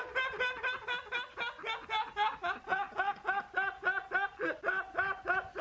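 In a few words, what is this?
laughter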